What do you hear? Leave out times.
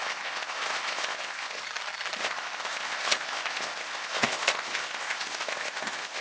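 Steady rain falling on a clear plastic umbrella overhead and on wet rock, a dense even hiss of drops with scattered sharper taps.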